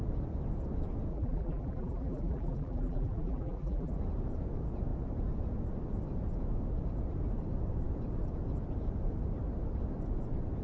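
Steady low rumbling noise with faint scattered crackles above it.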